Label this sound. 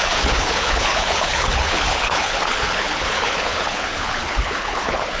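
running water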